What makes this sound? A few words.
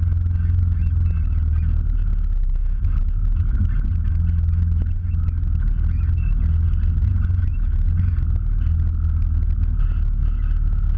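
vehicle engine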